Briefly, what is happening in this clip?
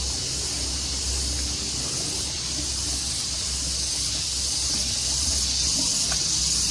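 Steady high hiss of insects in the garden, with a few faint clicks as pieces of wood charcoal are handled and pressed into a clay orchid pot.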